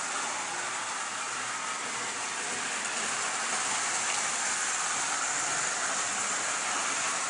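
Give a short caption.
Lionel electric model train running on its track: a steady noise of motor and wheels that swells and fades a few times as it passes.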